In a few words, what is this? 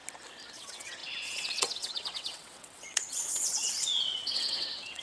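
bird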